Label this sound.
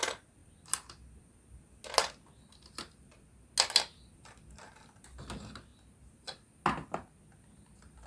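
toy food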